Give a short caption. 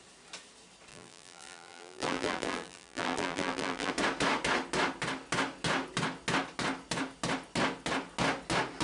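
Wooden rolling pin knocking against the worktop as laminated croissant dough is rolled out.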